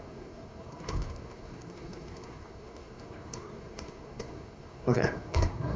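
A few faint, scattered laptop key taps against near silence, the speaker paging through presentation slides.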